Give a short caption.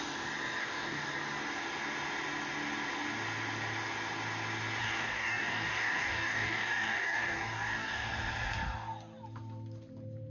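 Handheld hair dryer running steadily on its low setting, blowing air over wet watercolor paper to dry the paint. The rush of air swells and eases slightly as the dryer is moved about over the paper.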